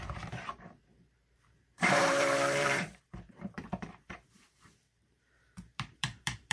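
Stick blender pulsed in soap batter: a short burst at the start, then a louder run of about a second with a steady motor whine, bringing the batter to a light trace. Near the end comes a quick series of sharp clicks.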